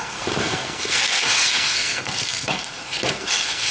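Hand rubbing spice-coated short ribs and sliding them across an aluminum sheet pan: a scraping hiss about a second in, then three sharp knocks as ribs are picked up and set down.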